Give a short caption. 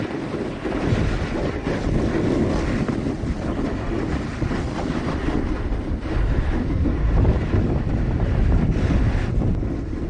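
Wind buffeting the camera microphone during a fast ride, over a snowboard scraping across hardpack snow and ice. It is a loud, continuous rush.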